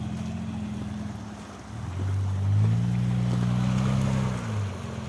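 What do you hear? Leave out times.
Off-road vehicle's engine under throttle.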